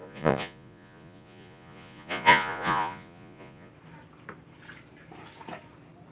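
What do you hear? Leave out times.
Kitchen utensils knocking and clattering on a table as dough is worked by hand.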